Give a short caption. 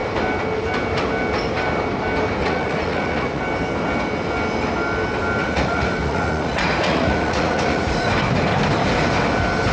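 Keisei AE-series Skyliner electric train approaching and pulling into the platform.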